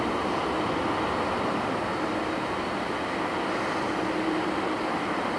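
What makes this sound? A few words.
jet engine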